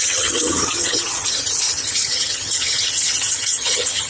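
Small onions sizzling in gingelly oil in a pan just as wet crushed tomato pulp goes in; the hiss is loudest for a moment at first, then settles to a steady low sizzle, with a couple of faint spoon scrapes.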